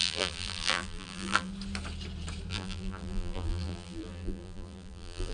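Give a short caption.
Light handling noises on a tabletop: scattered taps, clicks and paper rustles as a sheet of paper and card boxes are moved.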